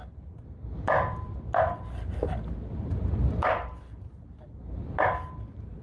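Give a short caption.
A meat cleaver chopping raw chicken into pieces on a wooden cutting board: about twenty sharp, irregular blows, each with a brief ring from the blade.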